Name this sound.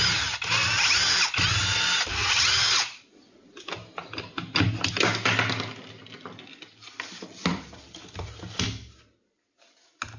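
power tool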